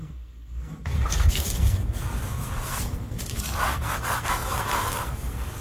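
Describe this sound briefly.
Wet sponge float rubbing over freshly set stucco patch, a gritty scrubbing that brings out the sand aggregate to match the old sponge-float finish.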